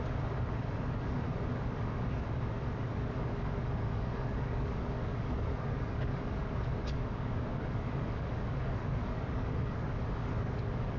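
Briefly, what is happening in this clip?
Steady in-flight cockpit noise of a Bombardier Challenger 350 business jet: a dense low rumble of airflow and engines with a constant hum running through it, and a few faint ticks.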